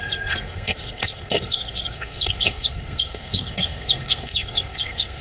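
Small birds chirping repeatedly, with a few sharp clinks of a metal slotted ladle against a cast-iron kazan as boiled tongues are lifted out of the broth.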